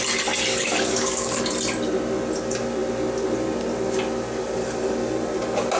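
Chicken broth pouring from a carton into a slow cooker crock, a steady splashing stream that softens after about two seconds and stops near the end, with a couple of sharp ticks as the carton is righted.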